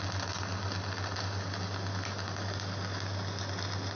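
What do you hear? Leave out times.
Dual micro-coil rebuildable dripping atomiser firing on cotton wicks soaked in e-liquid: a quiet sizzle with scattered crackling pops.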